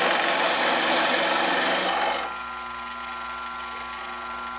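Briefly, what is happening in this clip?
Carbatec mini wood lathe running with a steady motor hum.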